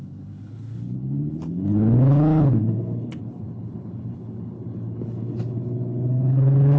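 Volkswagen Golf R32's 3.2-litre VR6 engine breathing through a Scorpion non-resonated exhaust, heard from inside the cabin while driving. The revs climb under acceleration about two seconds in, then drop sharply as the throttle lifts. The engine runs steady and quieter for a few seconds, then pulls loud again near the end before falling away.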